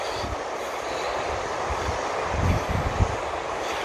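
Steady hiss of wind and ocean surf, with a few low rumbling buffets of wind on the microphone in the second half.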